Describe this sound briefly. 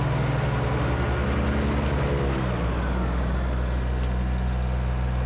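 John Deere 1445 front-mount mower's three-cylinder diesel engine running steadily.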